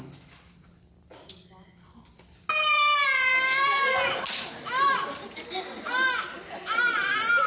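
A recorded human baby crying, played over the hall's speakers: quiet at first, then one long high wail beginning about two and a half seconds in, followed by a run of short, rising-and-falling cries.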